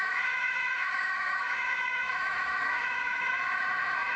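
Ambulance siren sounding steadily as the ambulance drives off on an emergency run, its pitch wavering slowly up and down.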